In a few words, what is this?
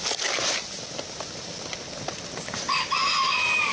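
rooster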